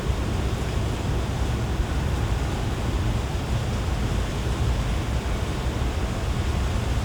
Berlin Bürknerstr., backyard window - falling leaves
wind, falling leaves, some inside voices, in the backyard at night.
Berlin, Germany